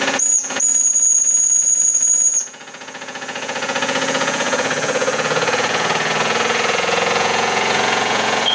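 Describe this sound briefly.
Model stationary steam engine's boiler whistle blown: a couple of short toots.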